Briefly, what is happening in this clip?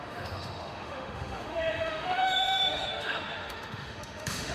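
An indoor volleyball rally in an echoing sports hall: players shout and call to each other, and the ball is struck with sharp smacks several times.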